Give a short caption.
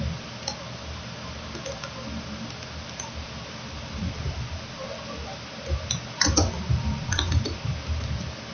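Computer keyboard keystrokes and mouse clicks, coming irregularly while a file name is typed.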